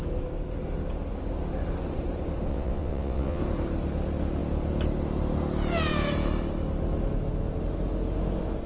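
Suzuki GSX-S125's single-cylinder four-stroke engine running at a steady cruise, heard from the rider's seat with wind rush on the microphone. About five and a half seconds in, a brief high squeal falls in pitch.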